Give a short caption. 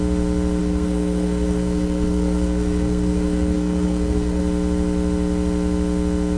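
Steady electrical hum, several constant pitches held unchanging over a faint even hiss.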